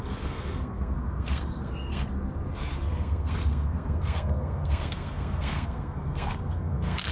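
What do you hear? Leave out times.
Spray paint can hissing in many short bursts.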